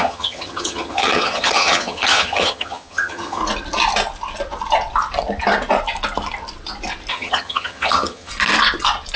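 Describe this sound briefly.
Plastic bag crinkling as raw chicken necks are handed out, with dogs chewing and crunching the raw necks, bones and all.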